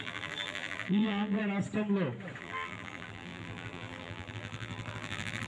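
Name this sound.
shouting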